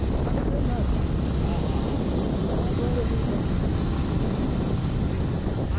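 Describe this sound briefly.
Steady drone of a vehicle's engine and road noise, heard from inside the vehicle as it climbs a winding mountain road.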